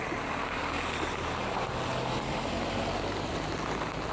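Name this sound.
vehicle engine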